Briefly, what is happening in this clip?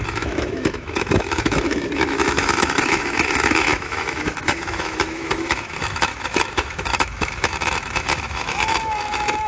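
Scooter wheels rolling and rattling over pavement, with many sharp clicks and knocks on top of a steady rumbling noise.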